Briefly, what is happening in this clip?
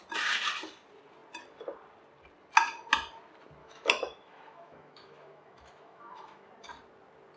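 A spoon stirring and tossing puffed rice, sev and boondhi in a bowl.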